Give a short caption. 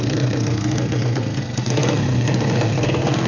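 Single-cylinder four-stroke engine of a Yamaha Jupiter Z drag bike bored up to 200cc, running at idle through an open racing exhaust.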